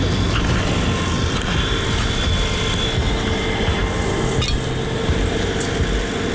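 Fire engines running nearby: a steady mechanical drone with a faint steady whine over it. A single sharp click about two-thirds of the way through.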